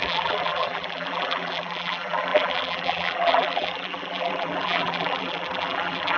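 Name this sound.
jet airliner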